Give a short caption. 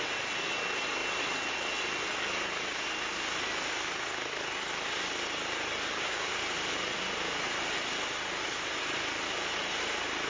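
Eurocopter EC135 air ambulance helicopter at full power on the pad, its twin turbines whining steadily over the rush of the turning rotor.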